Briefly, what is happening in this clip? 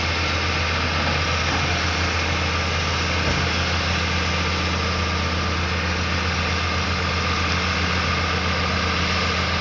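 Crawler bulldozer's diesel engine running steadily with a constant low drone as the dozer pushes river sand and gravel with its blade.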